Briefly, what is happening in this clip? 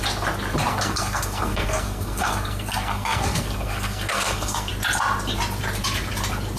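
American Bully dog chewing raw chicken bones.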